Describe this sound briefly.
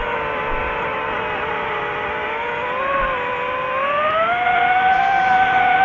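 DJI FPV quadcopter's motors and propellers whining as it flies. The pitch sinks slightly.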